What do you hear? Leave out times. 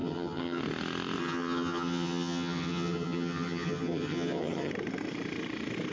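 Honda XR500 single-cylinder four-stroke dirt bike engine running under load as it is ridden through sand, revving up and falling back in pitch several times.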